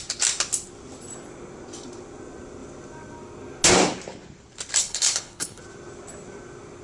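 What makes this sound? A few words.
rifle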